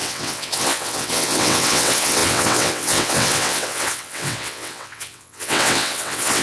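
Packaging crinkling and rustling in irregular bursts with small clicks as items are handled and packed back into a storage box, pausing briefly about five seconds in.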